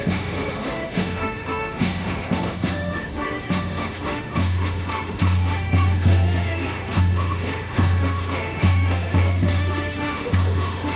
folk singers, agricultural initiative gives bags full of apples to people
Oporto, Portugal, 16 October, ~14:00